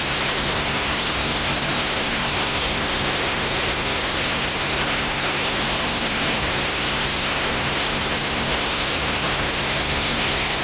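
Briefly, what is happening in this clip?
Loud, steady static hiss, even like white noise, with no tones, clicks or rhythm in it.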